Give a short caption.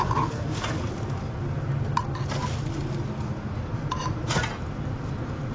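Metal spoon clinking and scraping against a frying pan and a ceramic bowl while chicken and teriyaki sauce are spooned over rice.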